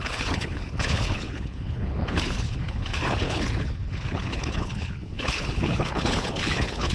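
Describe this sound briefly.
Wind buffeting a GoPro action camera's microphone as a mountain bike rides fast downhill, with its tyres crunching over a loose gravel and shale trail. The noise is loud and unbroken, fluttering irregularly with the gusts and bumps.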